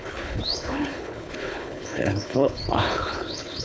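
Two short, loud vocal calls about two and a half seconds in, then a quick run of high, rising chirps near the end, over faint outdoor background.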